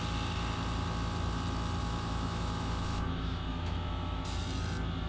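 Small airbrush compressor running with a steady hum while the airbrush sprays air and paint in a hiss. The hiss stops a little over two and a half seconds in, comes back for about half a second, and stops again near the end, while the compressor keeps running.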